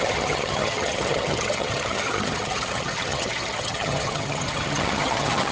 石門區, New Taipei City - The sound of the waves
New Taipei City, Taiwan, June 2012